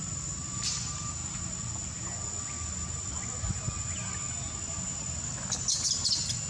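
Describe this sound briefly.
Outdoor ambience of a steady high-pitched insect drone over a low rumble.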